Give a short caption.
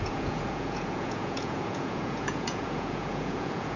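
Small clicks and taps from fingers handling a plastic inkjet printhead.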